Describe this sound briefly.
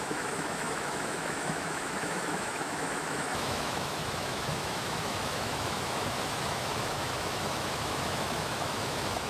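Rushing water of a mountain valley stream with small waterfalls.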